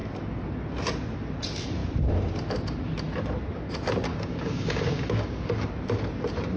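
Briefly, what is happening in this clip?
Irregular small clicks and taps of a screwdriver working screws out of a device's housing, with the screws and parts being handled.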